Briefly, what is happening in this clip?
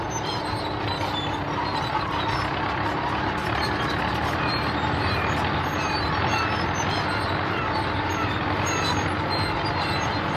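Heavy road roller's diesel engine running at a steady, unchanging drone as it rolls along, with short high chirps scattered over it.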